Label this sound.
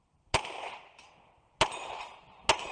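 gunshot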